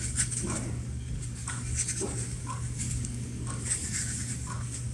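Soft scratching swishes of a Chinese calligraphy brush on paper, a quick series of short strokes as small characters are written, faint over a steady low hum.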